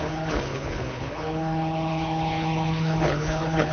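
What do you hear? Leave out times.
Battery-powered string trimmer motor whining steadily, its pitch sagging and climbing back again and again as the trigger is released and squeezed. Each release lets the auto-feed head pay out more line. Short sharp ticks from the spinning line striking the edging.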